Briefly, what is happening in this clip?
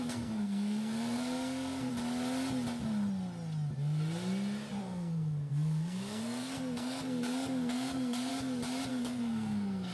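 Jeep Cherokee XJ engine revved hard and held at high revs several times, dropping back between pushes, with its mud tyres spinning and slinging mud as it tries to climb out of a deep mud hole where it is stuck.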